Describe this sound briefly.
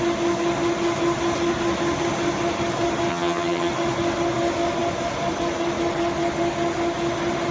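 Twin-screw extruder for fried snack pellets running: its electric motor and gearbox give a loud, steady machine hum with one strong held tone over a constant noisy rush.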